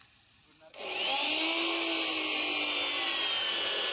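An electric power tool starts up suddenly about a second in and runs steadily and loudly, its motor whine rising briefly as it spins up and then holding a high, even pitch.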